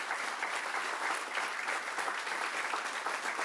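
A small crowd applauding steadily with many overlapping hand claps.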